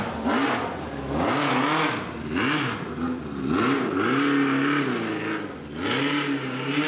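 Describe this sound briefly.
Motorcycle engine revved again and again as the bike pulls away.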